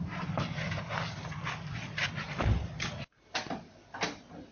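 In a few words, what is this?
door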